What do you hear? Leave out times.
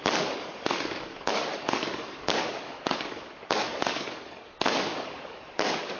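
A 25-shot fan cake of fireworks firing.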